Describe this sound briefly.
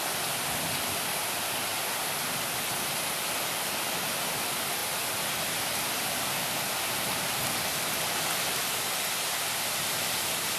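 Heavy rain pouring down in a thunderstorm, a steady dense hiss.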